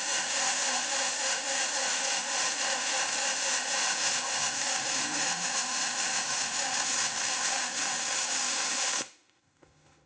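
Aluminium MIG welding arc running continuously as a weld bead is laid on a trailer's aluminium I-beam: a steady buzzing hiss. It cuts off suddenly near the end as the arc is stopped.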